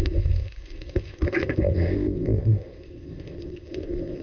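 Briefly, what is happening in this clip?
Underwater sound picked up by a camera in a waterproof housing: water sloshing and gurgling in uneven swells, with scattered sharp clicks and knocks.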